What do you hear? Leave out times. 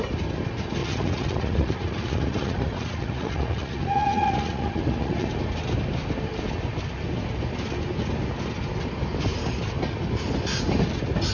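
Indian Railways express train running, heard from an open coach door: a steady rumble of wheels and rushing air.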